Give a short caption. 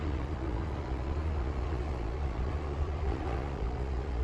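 MTR M-train electric multiple unit running through a tunnel, heard from inside the passenger car: a steady low rumble of the wheels on the track.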